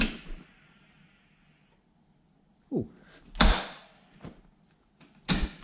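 Toyota transfer case being shifted into four-wheel drive by its floor lever: a few sharp metallic clunks, one near the start, a louder one past halfway and another near the end.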